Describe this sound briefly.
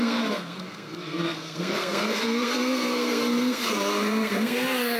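Peugeot 205 rally car engine revving hard through corners, its pitch repeatedly climbing and dropping with throttle and gear changes.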